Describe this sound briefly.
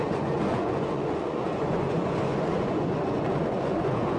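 Narrow-gauge slate wagons of a gravity train freewheeling downhill, their wheels running on the rails with a steady rumble and clatter.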